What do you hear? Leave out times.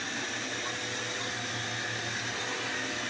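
Upright vacuum cleaner running steadily, its motor holding one steady whine, as it is pushed back and forth over carpet.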